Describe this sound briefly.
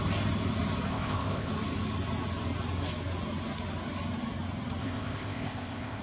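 Steady low engine hum of a motor vehicle running nearby, slowly fading, with a few faint light clicks.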